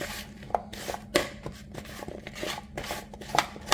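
A spatula and slotted turner scraping and knocking against a plastic mixing bowl as seasoned potato chunks are tossed: irregular clicks and scrapes.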